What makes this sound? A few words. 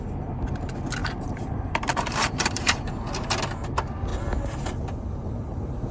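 cassette tape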